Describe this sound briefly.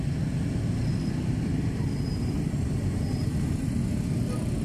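Steady low rumble of street traffic noise.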